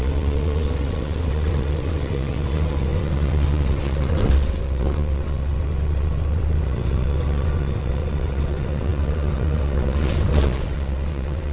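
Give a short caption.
Alexander Dennis Enviro 400 double-decker bus running on the move, heard from inside: steady engine and road rumble, with a few sharp knocks from the body over bumps.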